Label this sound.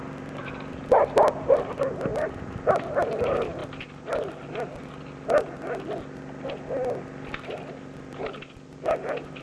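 dog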